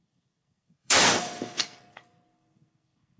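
A single shot from a Century Arms GP WASR-10 AK-pattern rifle in 7.62x39mm: a sharp crack with a short echoing decay. About half a second later come two light metallic pings with a faint lingering ring.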